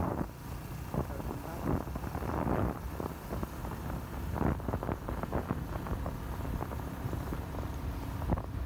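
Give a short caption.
Wind buffeting the microphone of a moving motorbike in irregular gusts, with the engine and tyre noise running underneath.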